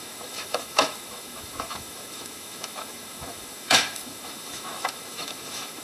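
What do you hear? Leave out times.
Irregular clicks and light taps of a small screwdriver, screws and plastic laptop parts being handled on an open laptop case.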